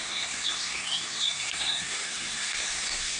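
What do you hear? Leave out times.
Bacon frying in a pan.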